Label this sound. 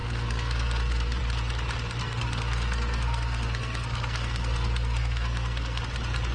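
tubing cutter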